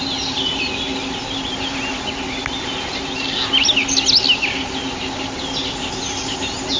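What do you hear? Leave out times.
Several birds singing and chirping in a spring woodland: scattered short phrases and chirps over a steady low hum.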